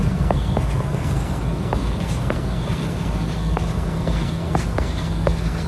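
Stylus tip tapping and clicking on a tablet's glass screen during handwriting, a few separate sharp ticks spread irregularly, over a low steady hum.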